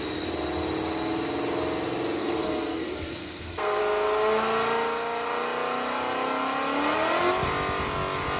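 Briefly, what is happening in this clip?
Supercharged Ford Mustang V8 making a full-throttle pull on a chassis dyno.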